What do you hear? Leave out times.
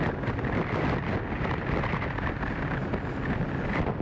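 Wind buffeting the microphone of a JonWay 50cc scooter riding at full throttle, with the scooter's engine running steadily at high revs underneath. The wind noise is loud and steady.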